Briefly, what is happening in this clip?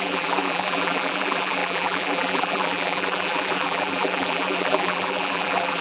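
Heavy rain pouring steadily onto standing floodwater and foliage, a dense even hiss.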